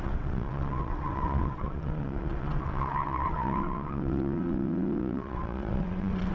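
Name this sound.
sports car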